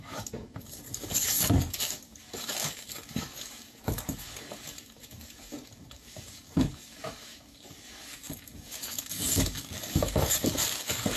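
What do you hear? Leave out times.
A cardboard product box being opened and handled: plastic packaging crinkling and tearing, with scattered sharp knocks.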